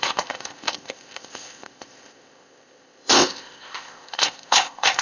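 A fully suppressed De Lisle carbine (.45 ACP, on an SMLE Mk III bolt action): metallic clicks as the bolt is worked and a round is chambered, then a single sharp, muffled shot a little past two and a half seconds in, followed by several quick clacks as the bolt is cycled again.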